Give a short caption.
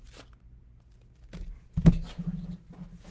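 Trading cards and foil pack wrappers being handled on a table.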